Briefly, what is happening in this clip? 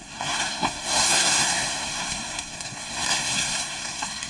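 Gorilla feeding in dense vegetation.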